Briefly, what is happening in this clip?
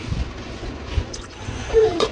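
Liquid being poured into a pan of chicken korma, splashing and trickling into the simmering curry, with a few sharp clicks.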